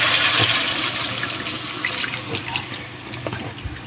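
Coconut milk poured in a thin stream into a hot wok of simmering baby octopus adobo, with a hiss from the pan that fades gradually and a few faint pops.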